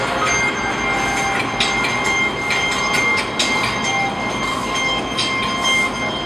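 Aerosol spray paint cans hissing in short bursts, each a fraction of a second long, over a steady background hum with faint thin whining tones.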